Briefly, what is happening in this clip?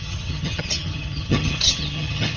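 Young bamboo side shoots being snapped off the clump by hand, a series of sharp pops and cracks over rustling of dry sheaths and leaves.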